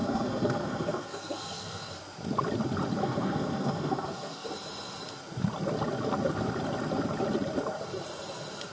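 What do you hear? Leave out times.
A scuba diver breathing through a regulator underwater: a short hissing inhale.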